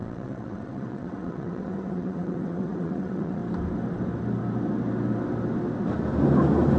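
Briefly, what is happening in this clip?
Touchless automatic car wash heard from inside the car: a steady machine hum and water spraying over the glass and body.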